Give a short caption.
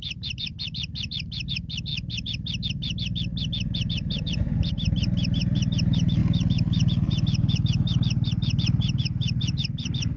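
Kingfisher nestlings churring.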